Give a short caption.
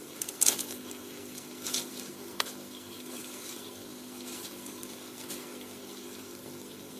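Small vivarium waterfall trickling steadily over a low pump hum.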